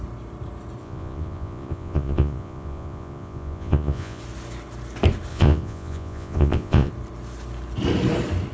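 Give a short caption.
Gloved hands working on an AR-15 lower receiver: scattered light taps and clicks of parts and tools against the receiver and table.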